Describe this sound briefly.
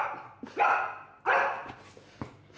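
Small dog barking warily at an unfamiliar object on the floor.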